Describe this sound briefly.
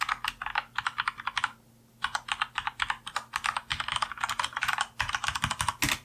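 Fast typing on a Corsair mechanical gaming keyboard with Cherry MX switches: a dense clatter of key strokes with a few brief pauses.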